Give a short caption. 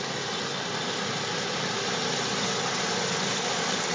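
Small air-cooled engine of a walk-behind rice reaper running steadily under load while its cutter bar mows through standing rice.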